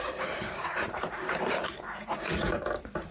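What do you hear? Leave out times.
Handling noise as a plastic colour filter disc is taken out of a cardboard box.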